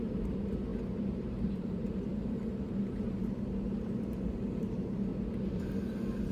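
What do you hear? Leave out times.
Steady low rumble and drone inside the cabin of an Airbus A320neo taxiing: engines running at taxi power, with a constant hum under the rolling noise of the wheels.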